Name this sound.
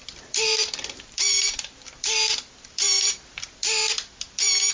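derailleur motor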